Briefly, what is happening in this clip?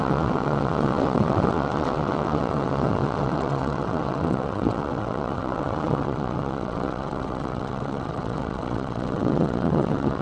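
Camper van driving slowly, its engine running with steady road and tyre noise, heard from a camera mounted on the van's roof.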